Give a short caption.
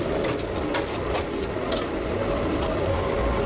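Industrial meat-processing machinery running: a steady mechanical hum with a held tone.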